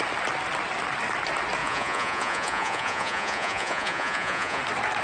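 Theatre audience applauding, a steady dense clapping of many hands.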